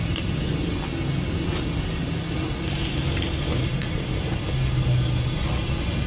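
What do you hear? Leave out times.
Hot broth poured from a ladle through a metal strainer into a steaming pot, splashing, over a steady low rumble.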